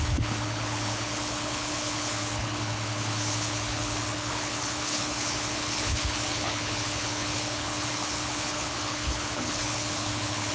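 Pressure washer running with a steady hum while its wand sprays a low-pressure soft wash onto a wooden fence, with a hissing spray. The spray hiss drops away just before the end while the machine hum continues. A few dull thumps come from the hose and the man's handling of it.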